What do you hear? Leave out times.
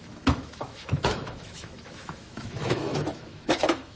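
Kitchen handling sounds: a series of sharp knocks and clatters as a refrigerator is closed and a plastic food container is taken out and handled, with some rustling in between.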